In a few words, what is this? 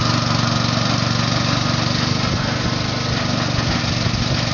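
paddle wheel boat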